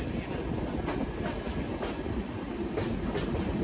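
Passenger train coach running along the track: a steady rumble with the wheels clicking over rail joints, the clicks coming in short uneven groups.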